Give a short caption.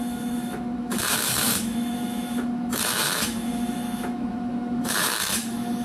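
Wire-feed welder laying a row of spot welds on sheet-metal door skin.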